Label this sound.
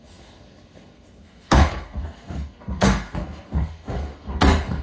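bat hitting bag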